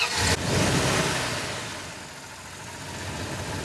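Motor vehicle engine running with a steady rushing noise, starting suddenly. It is loudest at first, fades through the middle and swells again near the end.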